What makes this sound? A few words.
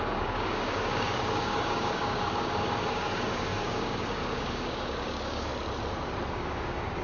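truck engine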